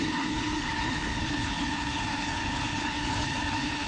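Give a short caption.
FPV quadcopter's electric motors and propellers whining steadily in flight, the pitch wavering slightly as the throttle changes, over a rough rush of wind on the onboard camera.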